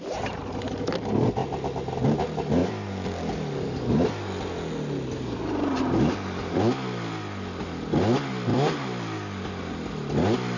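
A 2024 Arctic Cat Catalyst Riot 600's C-TEC2 600 two-stroke twin snowmobile engine starting on the key just after the start, then idling and being revved in about ten short throttle blips that rise and fall back to idle, with a nice brap.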